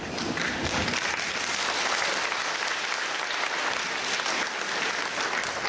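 Congregation applauding: many hands clapping in a dense, even wash that swells within the first second and holds steady.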